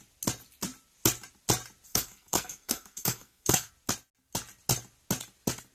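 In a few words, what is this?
tin drum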